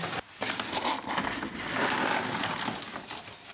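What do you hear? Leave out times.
Dry cat kibble being scooped out of a large food sack and tipped into a plastic bucket: a run of rattling clicks from the pellets, mixed with the sack rustling.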